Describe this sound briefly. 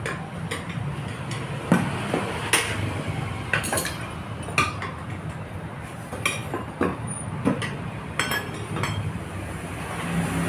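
Steel hand tools and a Yamaha Mio scooter wheel rim being handled on a concrete floor: scattered knocks and clicks.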